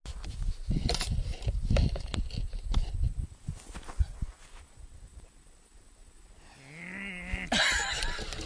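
Camera handling noise: low rumble and a run of knocks and bumps for the first few seconds as the camera is set down. About seven seconds in comes a brief wavering pitched sound, followed by a burst of rustling.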